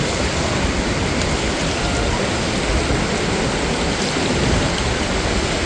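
Steady rushing of a fast-flowing stream.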